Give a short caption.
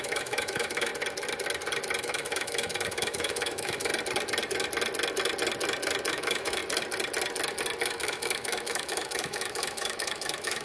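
The working piston engine of a custom-made miniature semi truck model running with a steady, rapid mechanical clatter, much like a small sewing machine.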